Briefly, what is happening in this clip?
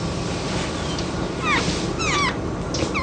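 A busy chorus of birds calling, with many short, harsh calls overlapping.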